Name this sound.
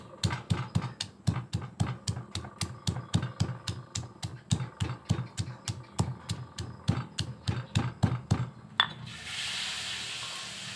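mortar and pestle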